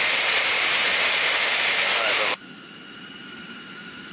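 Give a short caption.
Jet engine noise from a B-52 bomber's turbofans, heard across several cut-together shots.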